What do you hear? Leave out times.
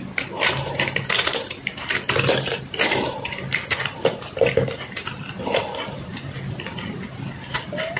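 A metal knife carving and shaving a hand-held bar of re-molded soap, giving a quick, irregular run of crisp crunching scrapes as flakes break off.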